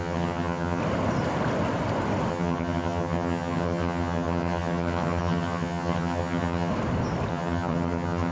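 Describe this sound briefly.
Floodwater rushing steadily past the piers of a footbridge, a constant even rush of fast-flowing river water.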